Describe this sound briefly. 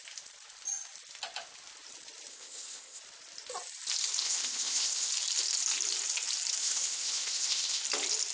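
Breadcrumb-coated egg chops deep-frying in hot oil: a steady sizzle full of small crackling pops, as hot oil is spooned over their tops.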